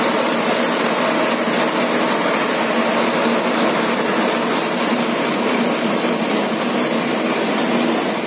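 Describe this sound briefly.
Steady running of a police water-cannon truck's engine and pump as it sprays a jet of water, an even hum with no breaks.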